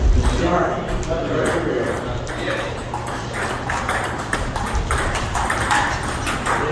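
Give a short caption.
Table tennis balls being struck by paddles and bouncing on the table during rallies: a run of short, sharp, light clicks at an irregular pace.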